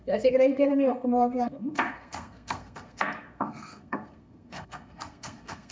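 Chef's knife slicing green chillies on a wooden cutting board: sharp knife strikes, spaced at first, then quicker and even at about five a second near the end.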